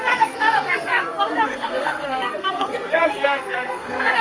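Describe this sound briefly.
Crowd chatter: many people talking at once in a crowded room, a steady babble of overlapping voices.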